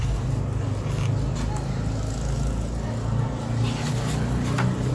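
Steady low rumble of motor traffic, with soft rustles and taps from the large glossy pages of a hardcover artbook being turned and handled, and one sharper tap near the end.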